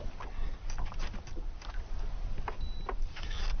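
Steady low rumble of wind buffeting the microphone on an open boat deck, with a few small clicks and knocks during fish handling.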